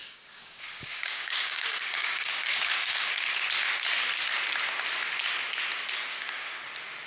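Audience applauding: a crowd's clapping swells about a second in and slowly fades toward the end.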